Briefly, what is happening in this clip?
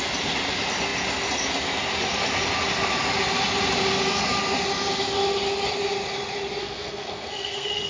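A 12-coach electric multiple unit (EMU) suburban train slowly accelerating along the track, its motors whining in several steady tones that climb gradually in pitch over the rumble of wheels on the rails.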